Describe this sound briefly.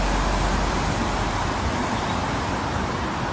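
City street ambience: steady traffic noise.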